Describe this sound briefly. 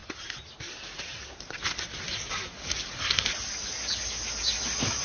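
Outdoor forest ambience: birds chirping.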